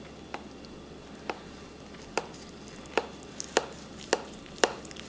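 A knife cutting into a baked lasagna with a crisp crumb crust in a glass baking dish. It makes a series of about seven sharp clicks that come closer together toward the end.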